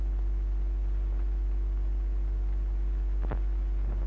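Steady low electrical hum of an old film soundtrack, with a sharp click right at the start and another about three and a half seconds in.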